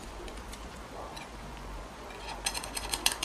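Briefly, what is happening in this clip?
Pointed metal tool scraping and picking inside an iPhone 11's Lightning charging port, digging out packed pocket lint.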